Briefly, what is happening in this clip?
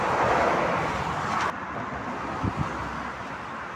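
Motorway traffic passing below: cars, vans and lorries go by one after another, each swelling and fading with tyre and engine noise.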